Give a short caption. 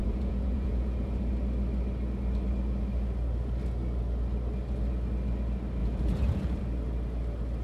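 Steady engine and road rumble heard inside a moving car's cabin, with a few brief clicks along the way.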